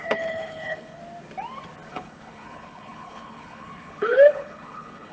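Police car sirens blipped in short rising whoops, one about one and a half seconds in and a louder one about four seconds in. The tail of a held siren tone fades out in the first second.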